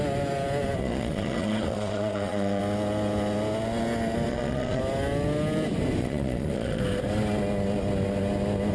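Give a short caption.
Rotax Max 125 cc two-stroke kart engine heard close up on board, running hard.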